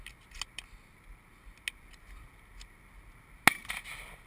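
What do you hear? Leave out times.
Scattered light clicks and knocks of handling noise from a camera mounted on a shotgun.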